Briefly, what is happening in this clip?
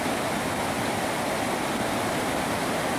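Water of a small rocky forest waterfall rushing and splashing down over stones, a steady, unbroken rush.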